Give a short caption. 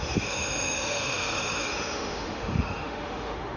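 Station sounds around a standing EF65 electric locomotive and its train: a steady rumble with a few dull thumps.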